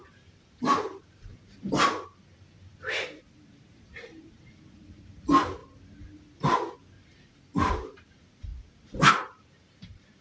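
Sharp, forceful exhalations, one with each punch or strike of karate shadowboxing, coming about once a second, nine in all, the one near the end the loudest.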